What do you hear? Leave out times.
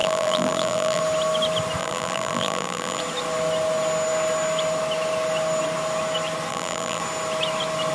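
Young Welsummer–Buff Orpington cross chicks peeping softly and often while huddled under their mother hen, over a steady hum.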